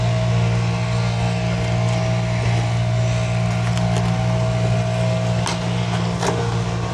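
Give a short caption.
A steady low motor hum holding two constant pitches.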